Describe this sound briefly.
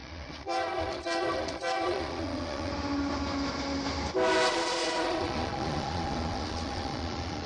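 Horn of MRS GE diesel-electric freight locomotives (AC44i and ES44ACi) sounding as the train approaches.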